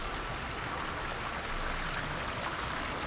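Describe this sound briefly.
Steady rushing noise spread across low and high pitches.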